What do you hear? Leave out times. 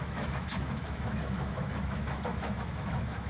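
RESTA mobile concrete crusher running under load: a steady, heavy low rumble of the machine.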